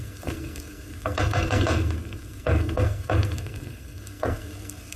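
Wooden spatula stirring and scraping rice and peas around a nonstick frying pan over a low sizzle, as the rice toasts in the oil and tomato before any water goes in. A quick run of scrapes comes about a second in, then a few sharper knocks against the pan.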